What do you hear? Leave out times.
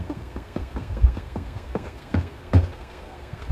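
Irregular clicks and taps of hands working laptop keyboards and MIDI controllers.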